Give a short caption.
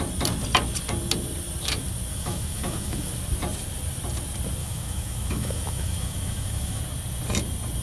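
Scattered light clicks and ticks of a black aluminium 10AN hose fitting being handled and threaded onto the oil filter adapter, over a steady low hiss and hum.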